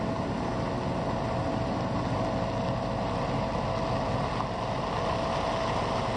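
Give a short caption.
Diesel engines of road surfacing machinery running steadily: a Bomag pneumatic-tyred roller and the surfacing lorries, with a steady whine over the engine noise.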